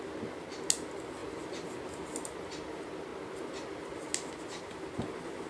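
Metal knitting needles and cloth strips being worked by hand, giving a few light clicks and rustles over a steady low background hum.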